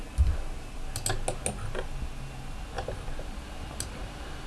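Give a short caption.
Irregular, fairly quiet clicks from a computer keyboard and mouse as someone works at the computer.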